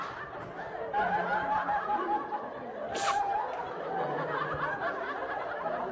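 People laughing and giggling, with a brief sharp high sound about three seconds in.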